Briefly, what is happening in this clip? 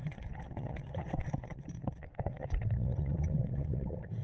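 Scuba regulator breathing heard underwater.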